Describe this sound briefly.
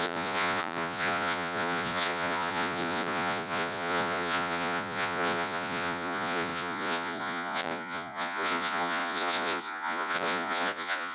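Hail and heavy rain pelting down on a road: a steady hiss of rain with frequent, irregular sharp cracks of hailstones striking hard surfaces.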